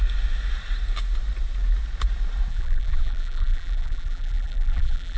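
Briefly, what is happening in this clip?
Wind buffeting the microphone of a camera on a moving bicycle, a constant uneven low rumble with occasional clicks and knocks.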